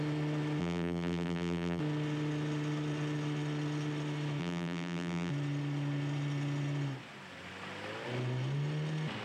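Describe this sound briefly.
Outboard motor of a small aluminium boat running steadily at cruising speed.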